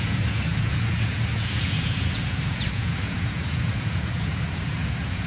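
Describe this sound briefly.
Diesel-electric locomotive approaching from a distance with a steady low engine rumble, heard amid outdoor noise.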